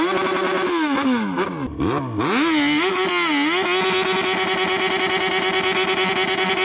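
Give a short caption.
Yamaha XJ6's inline-four engine revved in repeated blips.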